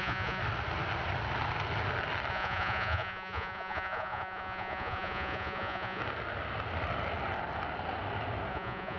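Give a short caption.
F-35 fighter jet engines running, loud and steady.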